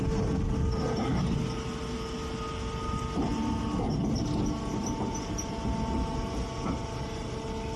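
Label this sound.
baler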